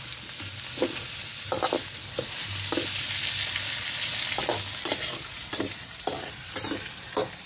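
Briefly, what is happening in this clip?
Onion, garlic and pieces of meat sizzling in oil in a metal pan, with a metal spatula scraping and clacking against the pan in irregular strokes as it is stirred.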